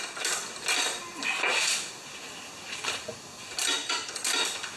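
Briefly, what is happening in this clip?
Hand tools and a bolt clinking and scraping against the metal of a lawn mower engine as the bolt is refitted: irregular metallic clicks, some sharper than others.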